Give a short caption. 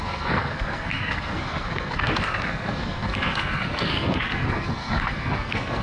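Wind buffeting hard on the microphone over water rushing under a slalom windsurf board at speed.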